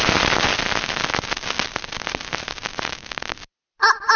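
Dense crackling with scattered sharp pops, dying away over about three and a half seconds and then cutting off. A singing voice begins near the end.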